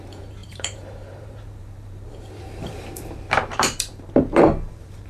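A glass beer bottle handled on a table: a faint click about a second in, then a quick cluster of knocks and clinks near the end, the last one the loudest.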